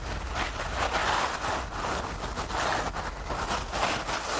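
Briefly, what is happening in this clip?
Small sea waves breaking over rocks and washing up a sandy shore.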